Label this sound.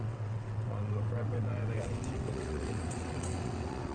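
traffic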